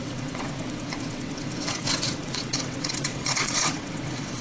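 Small scissors snipping magazine paper: a few faint snips about two seconds in, then a quick run of sharper snips between three and four seconds in.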